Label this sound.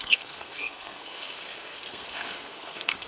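birds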